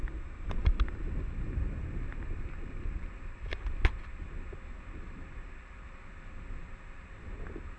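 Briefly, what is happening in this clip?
Gusty wind buffeting the camera's microphone, a deep rumble that swells and eases.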